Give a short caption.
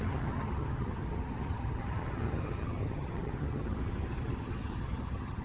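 Roadside ambience: road traffic passing, with a steady low wind rumble on the microphone.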